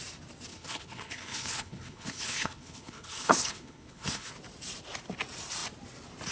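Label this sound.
paper cards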